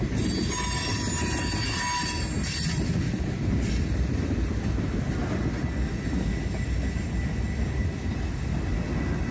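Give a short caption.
Train rolling past on the rails: a steady rumble of cars.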